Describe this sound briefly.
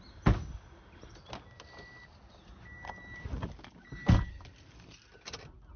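A few loud thumps from car panels being shut.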